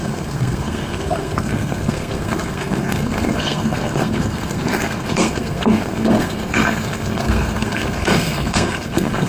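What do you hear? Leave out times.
Thick curry gravy sizzling in a pan while a spoon stirs it, with several sharp knocks of the spoon against the pan. The gravy has cooked down to where its oil separates out.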